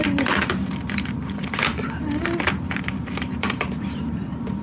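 Scattered small clicks and taps of a paintbrush and painting things handled on a desk, the sharpest about half a second in, with the crinkle of a paper tissue as the watercolour brush is wiped.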